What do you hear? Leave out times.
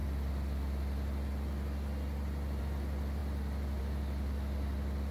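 Sawmill machinery running steadily with a loud low hum and several steady low tones.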